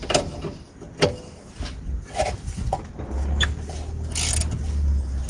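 A 13 mm ratcheting spanner on the rear brake caliper bolt: scattered light metal clicks, then two short ratcheting rasps near the end.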